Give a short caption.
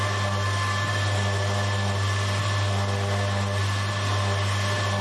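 Commercial dough mixer running steadily, its hook kneading stiff dough in a stainless-steel bowl: a loud, even motor hum with a few fixed higher tones over it.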